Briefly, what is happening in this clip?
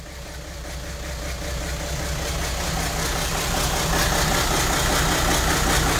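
Perkins T6.354 six-cylinder marine turbodiesel running steadily on its first test run after a complete overhaul, with cooling water splashing out of the wet exhaust elbow.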